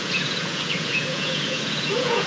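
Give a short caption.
Open-air bush ambience: a steady hiss with birds chirping.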